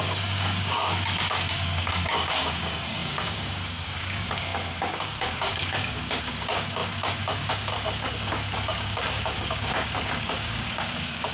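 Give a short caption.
Hand screwdriver backing screws out of a motorcycle's plastic rear fender piece: scattered clicks and small scrapes of metal on plastic.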